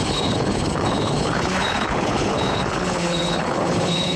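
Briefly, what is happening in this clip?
Octocopter's electric motors and propellers whining in flight, picked up by the onboard FPV microphone.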